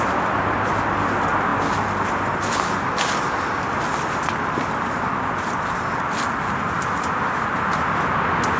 footbridge, Hoo Peninsula, Kent, UK - Leaving Strood via Higham
Walking across planted fields and over the bridge, on to a bridleway parallel to the road on the other side. Note how an earth bank provides significant attenuation to traffic noise as the bridleway inclines downwards relative to the road.